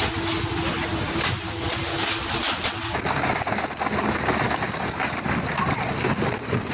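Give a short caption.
Sharp knocks and thumps from pole-and-line tuna fishing, with fish landing on the deck and poles clattering, over a steady hum and sea noise.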